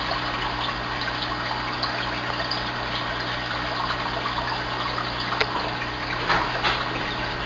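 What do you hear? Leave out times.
Large home aquarium bubbling: a steady stream of air bubbles from air diffusers driven by double air pumps, water trickling through the filters, and a constant low pump hum underneath.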